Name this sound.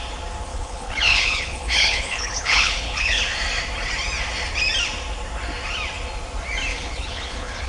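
birds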